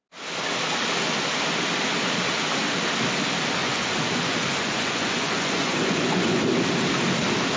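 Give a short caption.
Steady heavy rain hiss that cuts in abruptly, with two low rolls of thunder.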